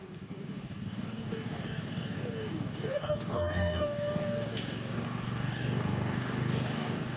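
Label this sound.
engine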